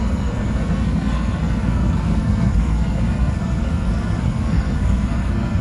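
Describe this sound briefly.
Electric train running, heard from inside the front cab: a steady low rumble of motors and wheels on the rails.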